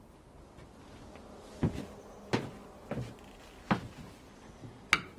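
Footsteps and knocks of a person coming up to a pottery wheel: about five thumps, roughly one every two-thirds of a second, with a sharper clack near the end.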